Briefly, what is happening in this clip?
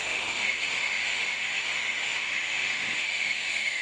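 Alstom Pendolino (PKP Intercity ED250) electric high-speed train passing at speed.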